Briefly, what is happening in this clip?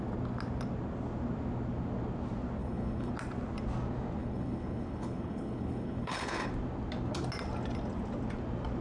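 Waffle-shop work sounds: scattered clicks and two short clatters over a steady appliance hum.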